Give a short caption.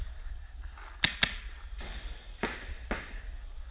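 Paintball markers firing in scattered shots.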